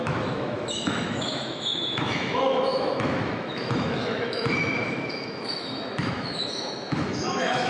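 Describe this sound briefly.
Basketball dribbled on a hardwood gym floor during play, with sneakers squeaking and indistinct shouts from players, all echoing in a large hall.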